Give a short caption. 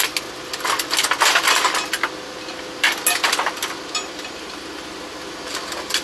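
Irregular sharp metallic clicks and clinks, singly and in short clusters, as steel exhaust pipe pieces and a welding electrode knock against each other while the pipe is positioned for welding, over a steady faint hum.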